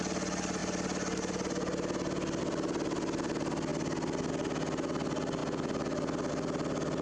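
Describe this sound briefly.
Poulan riding mower engine running steadily as the mower drives through floodwater.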